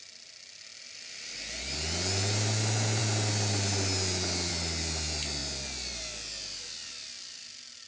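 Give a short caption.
Washing machine motor spinning up under dimmer speed control.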